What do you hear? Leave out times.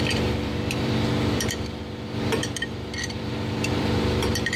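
Ratchet wrench turning the nut of an injector cup puller on a Volvo D13 diesel cylinder head. The ratchet clicks and the steel tools clink again and again as the puller draws a copper injector cup out of its bore. A steady hum runs underneath.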